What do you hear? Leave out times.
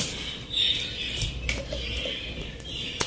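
Plastic basket-weaving wire strands faintly rubbing against each other as they are twisted by hand into a handle, with a few light clicks.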